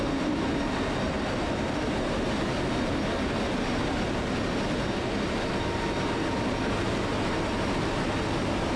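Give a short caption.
Steady engine drone and rushing air inside a military transport aircraft's cargo hold with the rear ramp open in flight, with a faint steady whine that comes and goes.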